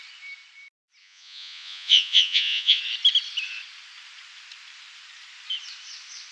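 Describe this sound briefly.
Asian green bee-eater calling: bursts of rapid, trilled high notes repeated in quick series, with short pauses between the series.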